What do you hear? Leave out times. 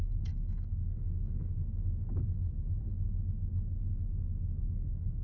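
Car cabin road and engine noise while driving: a steady low rumble with a few brief clicks, heard from inside the car.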